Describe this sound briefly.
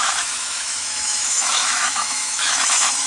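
Cordless drill spinning a paddle mixer through floor leveler in a plastic bucket: a steady, gritty whir of motor and slurry.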